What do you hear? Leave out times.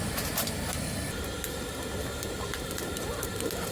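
Charcoal briquettes crackling and popping irregularly in a metal chimney starter as they catch, heated from below by a gas burner whose flame hisses steadily.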